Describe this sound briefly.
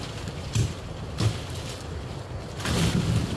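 A blade chopping bamboo: about eight sharp, irregularly spaced strikes.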